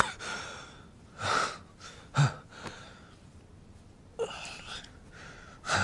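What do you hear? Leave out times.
A man's short strained grunts and gasping breaths, about seven in all, as he struggles with his wrists tied behind his back.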